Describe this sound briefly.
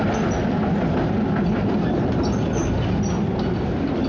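Konstal 105Na tram running along the track, heard from inside the car.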